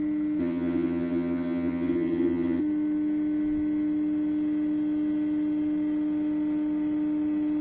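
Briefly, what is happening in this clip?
Hydraulic pump test bench running a Rexroth A4VG71 axial piston pump at a steady 1010 rpm: a loud, steady hum with one strong tone, holding even as the test pressure is raised.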